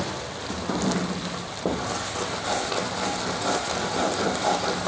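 Thick cashew and sugar-syrup mixture bubbling and sizzling in a pan over a low gas flame while it is stirred with a flat spatula, with a crackly hiss and a light knock of the spatula on the pan about two seconds in. This is the kaju katli mixture cooking down to a soft dough.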